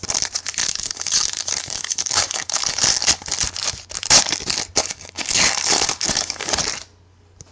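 Wrapper of a trading-card pack being torn open and crinkled in the hands, a dense crackling that stops about seven seconds in.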